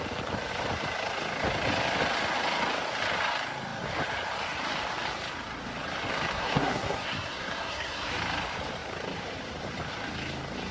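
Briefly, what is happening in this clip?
Airbus EC135 helicopter's rotor and turbines running as it hovers, sets down on the pad and keeps running on the ground. In the first part it is an uneven, gusty rush.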